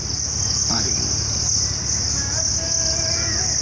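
Insects singing in a steady high-pitched chorus that holds without a break.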